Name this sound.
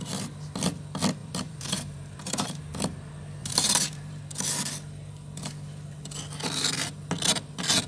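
frost scraping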